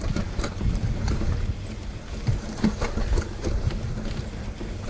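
Schwinn Axum mountain bike being ridden over a rough dirt trail: chain and parts rattling, with many sharp knocks over a steady low rumble.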